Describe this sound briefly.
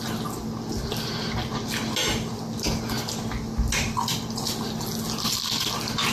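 Fried chicken being eaten close to the microphone: wet chewing and lip smacks coming in scattered bursts, a few of them louder clicks, over a faint steady hum.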